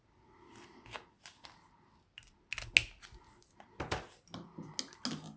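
Small handling noises on a tabletop: a run of sharp clicks, taps and rustles, the sharpest about two and a half seconds in, as a Posca acrylic paint pen is put down and cotton swabs are picked up.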